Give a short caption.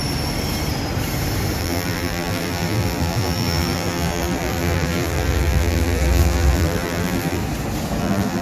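Melbourne E2-class electric tram at a stop: a steady hum of the tram under street noise.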